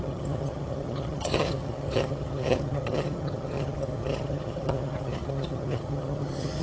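Doritos Chilli Heatwave tortilla chips being chewed with the mouth closed: irregular crisp crunches, loudest in the first three seconds, then thinning out as the chips are chewed down.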